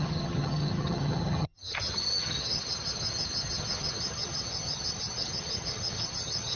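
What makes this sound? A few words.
insects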